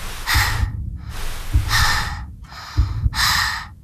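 A girl's heavy, strained breathing from nervousness: a long breathy hiss about every second and a bit. Each breath comes with a pair of deep low thuds.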